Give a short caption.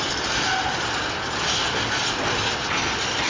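Intermodal freight train wagons carrying trailers and containers rolling past, wheels clicking rhythmically over rail joints over a steady rumble.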